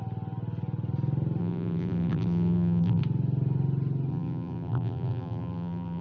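A motorcycle engine running close by, growing louder to a peak about two and a half seconds in, then easing off.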